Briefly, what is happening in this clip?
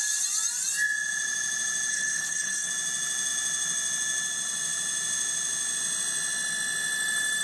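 18-inch 1000 W direct-drive brushless hub motor run up by its controller.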